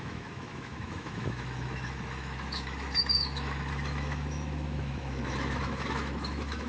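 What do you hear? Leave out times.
Small bulldozer's diesel engine running steadily as it pushes dirt.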